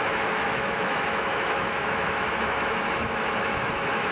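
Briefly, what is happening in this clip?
Concrete pump with mixer running steadily: a constant loud machine drone with a steady hum.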